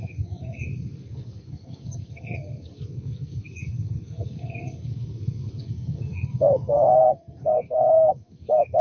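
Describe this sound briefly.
Spotted dove cooing.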